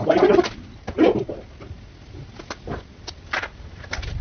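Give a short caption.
Hand tools clicking and knocking on metal in a VW Beetle's rear engine bay.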